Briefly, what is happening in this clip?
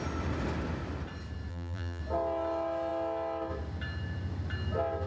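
Norfolk Southern diesel freight locomotive air horns.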